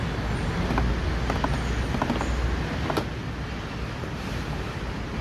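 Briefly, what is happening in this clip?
Steady rumble of background road traffic.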